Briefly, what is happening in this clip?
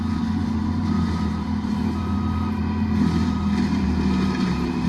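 Cat 299D3 XE compact track loader's diesel engine running steadily under load while its mulcher head chews through grass and brush.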